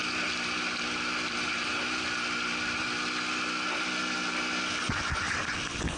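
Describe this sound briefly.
Quad bike engine running steadily while riding over a rough track.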